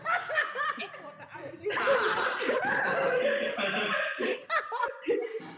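Two young men laughing hard, loudest and most sustained from about two seconds in until past the middle, with bits of voice mixed in.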